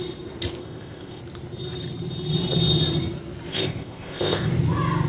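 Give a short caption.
Fingers squishing and mixing rice with dal on a paper plate, with close-up chewing and mouth sounds and a few sharp clicks.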